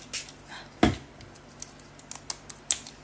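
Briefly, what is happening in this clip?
Pump spray bottle of facial mist being pressed repeatedly.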